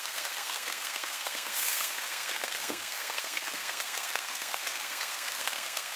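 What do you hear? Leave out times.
Steady rain falling, a dense hiss with many separate drops ticking through it.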